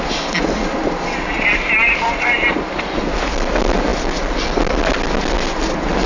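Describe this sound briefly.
Steady rushing road and wind noise inside a moving Chevrolet Cobalt sedan.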